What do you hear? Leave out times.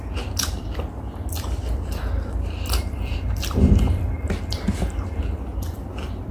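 Close-miked chewing and mouth sounds of a person eating rice and soft potato curry, a dense run of small wet clicks throughout.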